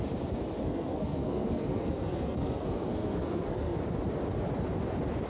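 Ocean surf breaking and washing up a sandy beach, mixed with wind buffeting the microphone in low rumbles, strongest in a gust right at the start.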